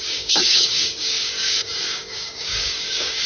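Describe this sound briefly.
Cloth duster wiping a chalkboard.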